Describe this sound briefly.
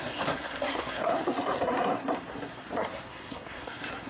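Swamp water buffalo clambering down a wooden log pen into the water: irregular knocks of hooves on the logs and splashing.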